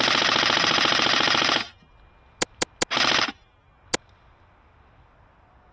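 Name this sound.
airsoft gun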